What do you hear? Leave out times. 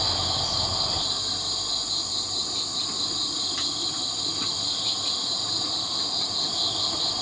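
Steady, high-pitched chorus of insects chirring.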